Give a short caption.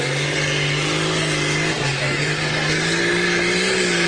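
A John Deere farm tractor's diesel engine at full throttle, pulling a weight-transfer sled and blowing black smoke.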